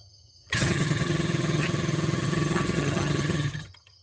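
Robin 27cc four-stroke brush cutter engine pull-started, fitted with automatic decompression. It catches and runs loudly for about three seconds, then stops suddenly.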